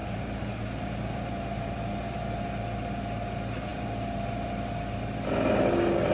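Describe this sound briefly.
Peterson 2400A horizontal wood grinder running, its diesel engine droning steadily.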